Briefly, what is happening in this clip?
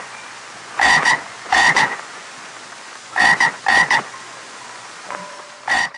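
Frogs croaking.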